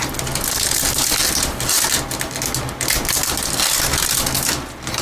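Foil wrapper of a trading-card pack being torn open and peeled back, crinkling in several bursts, the loudest about two and four seconds in.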